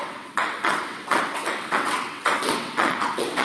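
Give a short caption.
Table tennis forehand rally.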